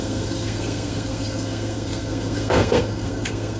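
Kitchenware clattering once, sharply, about two and a half seconds in, with a couple of lighter clicks near the end, over a steady low hum.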